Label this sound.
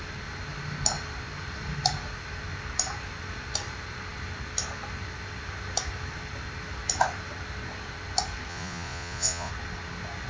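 computer mouse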